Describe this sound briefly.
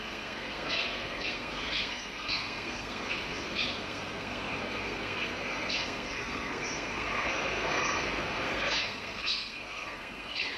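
A tern colony calling: a dense din of overlapping bird cries, with short sharp calls standing out at irregular intervals.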